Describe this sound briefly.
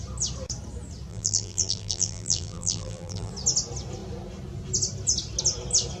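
A small songbird singing.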